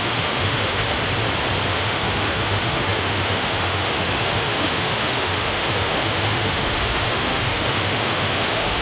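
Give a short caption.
Rushing water of a nearby waterfall.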